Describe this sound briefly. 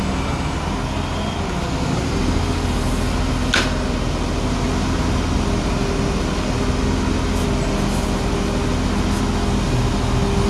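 Crane engine running steadily while a log section hangs from its cable.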